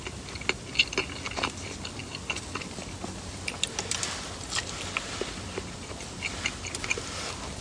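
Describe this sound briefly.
A person biting into and chewing a steak sandwich on a soft bun: faint, with scattered small clicks.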